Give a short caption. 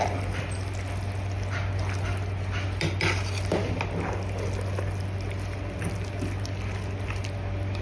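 Metal spoon stirring cooked rice in an aluminium pot, with a few sharp clinks of the spoon against the pot.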